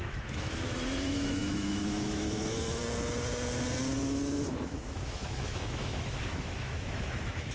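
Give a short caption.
Dirt bike engine under way, its pitch climbing again and again as it revs up through the gears.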